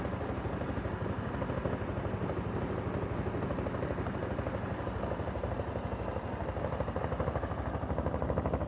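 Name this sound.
scooter engine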